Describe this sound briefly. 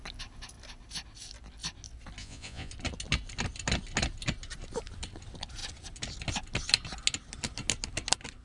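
A dog panting.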